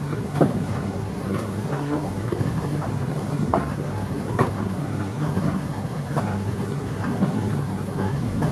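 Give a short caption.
Indesit IDC8T3 condenser tumble dryer running: a steady motor and fan hum, with the load tumbling in the drum and giving irregular light clicks and knocks.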